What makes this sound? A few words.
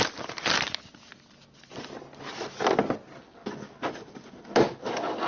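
paper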